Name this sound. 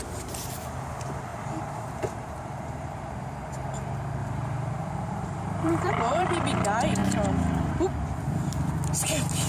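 car engine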